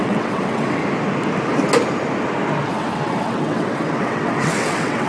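Steady background din with a sharp click about one and a half seconds in and a short burst of hissing near the end.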